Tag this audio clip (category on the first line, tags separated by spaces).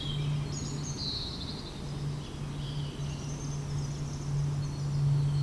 Soundscapes > Nature
sound-installation field-recording raspberry-pi